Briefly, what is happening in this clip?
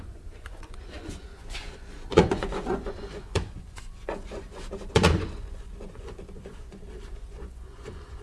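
Nuts being hand-threaded onto a taillight's mounting studs in a car trunk: quiet small clicks and rubbing.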